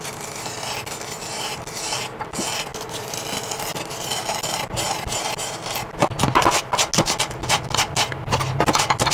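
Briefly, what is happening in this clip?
Chef's knife chopping on a plastic cutting board, slicing ginger, garlic cloves and green onions.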